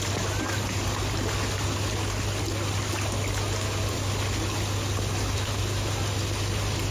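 Running water at an animal exhibit, a steady even rush with a low hum underneath and a few faint ticks.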